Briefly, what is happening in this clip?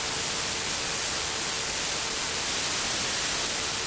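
Loud, steady static hiss with a faint steady tone underneath.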